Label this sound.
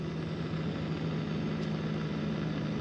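truck engine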